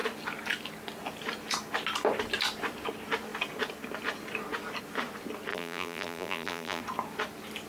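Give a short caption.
Chopsticks and a spoon clicking and scraping against a dark stoneware bowl while eating.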